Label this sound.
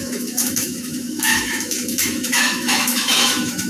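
room tone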